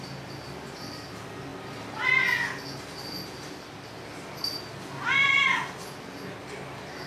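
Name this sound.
cat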